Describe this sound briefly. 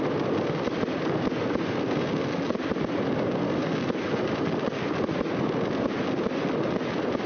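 Aerial fireworks display.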